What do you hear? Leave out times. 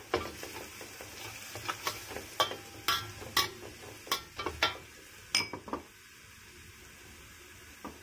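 Minced garlic sizzling in hot oil in a steel wok, with a spatula scraping and tapping against the wok many times as it is stirred.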